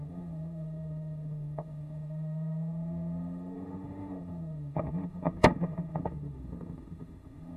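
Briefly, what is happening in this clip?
Ford Focus ST 225's turbocharged 2.5-litre five-cylinder, heard at the exhaust tailpipe while driving.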